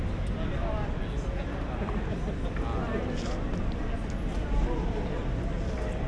Rue Beaumont, Brasserie Vis à Vis, sitting outside a the street corner, weekend ambience
(Olympus LS5, Primo EM172)